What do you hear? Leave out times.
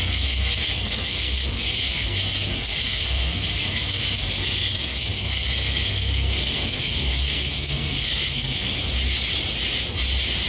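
Night-time insect chorus: a steady high buzzing trill with scattered faint ticks, among them a greater anglewing katydid clicking.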